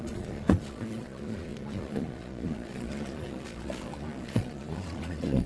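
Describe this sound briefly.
A boat engine running steadily at idle, with several sharp knocks from tuna being lifted and handled in a wooden boat.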